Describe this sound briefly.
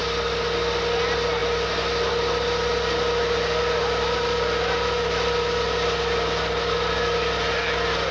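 Steady mechanical hum with a constant whine, like a small engine running without change, over a noisy background.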